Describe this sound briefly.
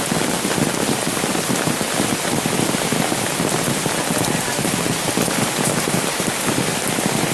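Steady rain falling on an umbrella held overhead and on a wet paved road: an even hiss of rain with a dense spatter of individual drops close by.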